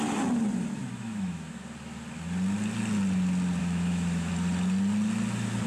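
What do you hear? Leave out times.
Lamborghini Aventador V12 with an LNB aftermarket exhaust idling and revved.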